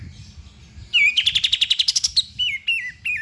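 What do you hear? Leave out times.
Olive-winged bulbul (kapas tembak) calling.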